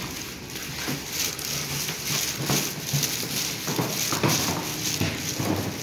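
Footsteps walking across a hard floor, an irregular run of steps.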